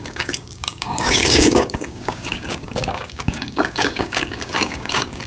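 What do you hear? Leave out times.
Close-miked eating of soup tteokbokki: about five loud, wet slurps of sauce-coated rice cakes, with chewing and small wet mouth clicks in between.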